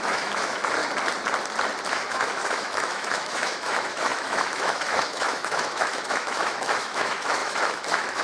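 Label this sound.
audience applause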